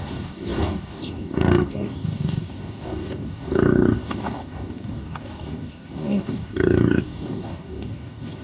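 Bison grunting low three times, a few seconds apart, the middle grunt the longest. Quieter sniffing and grass-chewing sounds fill the gaps.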